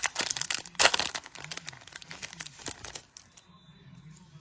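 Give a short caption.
Foil booster-pack wrapper crinkling and crackling in the hands as it is opened.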